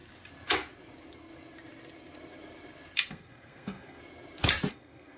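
Hatfield SGL single-shot .410 shotgun's break action being shut: a few light clicks of handling, then a sharp double click as the barrel snaps closed about four and a half seconds in.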